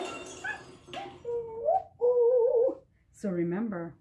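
A dog howling along in two drawn-out, wavering calls, with a woman's voice briefly near the end.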